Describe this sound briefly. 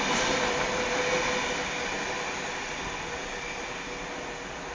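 Double-deck electric suburban train running through the station on a far track.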